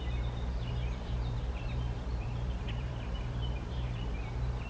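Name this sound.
birds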